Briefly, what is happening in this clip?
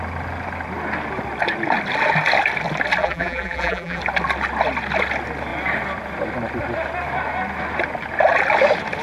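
Distant shouts and calls of footballers across an open pitch.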